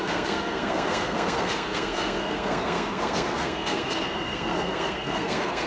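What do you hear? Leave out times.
New York City subway train arriving along the platform.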